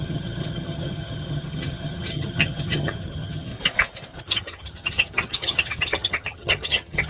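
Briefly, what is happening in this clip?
Hot oil sizzling and crackling around a panko-breaded burger patty as it shallow-fries.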